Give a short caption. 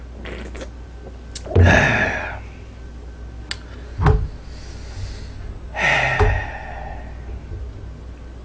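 Close-miked eating sounds from a person eating cold spicy noodles and grilled pork belly: chewing and small clicks of chopsticks.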